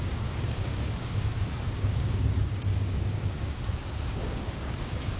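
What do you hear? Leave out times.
Steady rain with low rumbling thunder.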